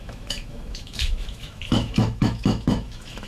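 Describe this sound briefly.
Eggshells tapped against a ceramic plate to crack them.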